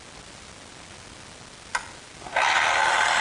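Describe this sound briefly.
A sharp click.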